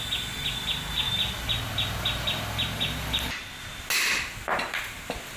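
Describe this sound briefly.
Hammer blows on the steel yoke and cross of a tractor drive shaft's universal joint as the cross is knocked out to be changed. The blows are sharp metallic knocks, struck singly or in quick pairs with pauses between, and metal parts clink lightly in between.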